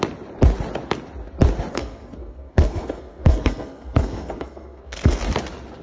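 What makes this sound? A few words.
fireworks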